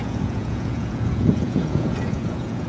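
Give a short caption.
Lifted Jeep Cherokee XJ's engine running at low revs, a steady low drone, as the truck crawls its big tyres down off a concrete block.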